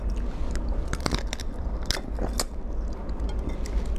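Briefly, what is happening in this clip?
Close-up crunching and chewing of raw swimming crab: shell and legs cracking with many sharp crackles and clicks as the crab is bitten and pulled apart, over a steady low hum.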